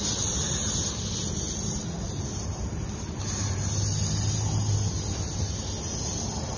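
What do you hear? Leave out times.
Air hissing steadily out of a puncture in a car tire's tread: the tire is leaking through the hole.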